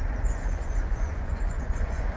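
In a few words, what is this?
birds and locomotive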